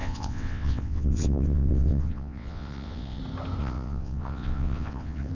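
Small waves lapping against a plastic kayak hull while the boat rocks on open water, with wind buffeting the microphone and a steady low hum underneath. The low rumble is strongest in the first two seconds, then eases.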